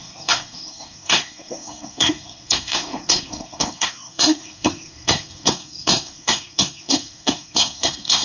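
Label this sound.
knife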